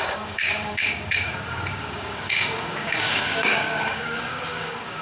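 A round steel padlock and its keys handled, clinking and clicking about six times. The loudest clink comes a little past halfway, as the lock is set down on a stone counter.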